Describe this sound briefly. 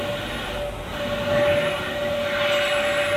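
Airbus A321neo's turbofan engines whining at low taxi power as the jet rolls past.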